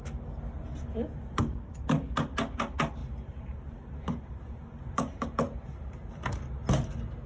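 Plastic action figure knocking against a wooden door in sharp taps: a quick run of about five, then three more a couple of seconds later, with a few single taps around them.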